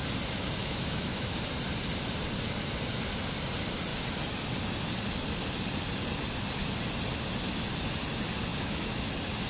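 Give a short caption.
Steady rush of a waterfall.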